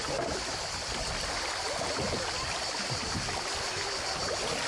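Shallow river water rushing and trickling steadily around a canoe, with a few small splashes scattered through, the clearest about half a second in.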